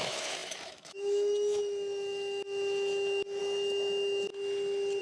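A power drill with a long masonry bit boring through brickwork at a door frame for about a second and a half. Then a vacuum cleaner starts, with a steady whine, sucking up the brick dust.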